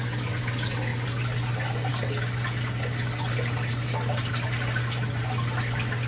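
Steady background hiss with a constant low hum underneath: room noise.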